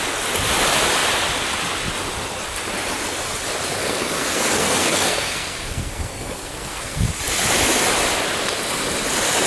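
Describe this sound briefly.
Small sea waves washing in over a rocky, pebbly shore.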